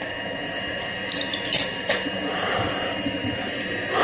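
Small crackles and snaps of a 3D-printed plastic raft being peeled and broken away from a printed boat by hand, the sharpest snap about two seconds in, with a short scraping rustle near the end.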